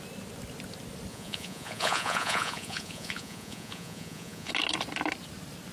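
Hands splashing and sloshing in shallow river water while feeling for snails at the bank: two short bursts of splashing, the first about one and a half seconds in and a louder one about four and a half seconds in.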